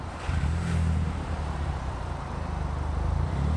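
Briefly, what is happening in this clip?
Seat Ibiza FR 1.2 running through a non-resonated Cobra Sport stainless steel cat-back exhaust. The engine note is loud and deep and fairly steady, swelling and easing a little a few times.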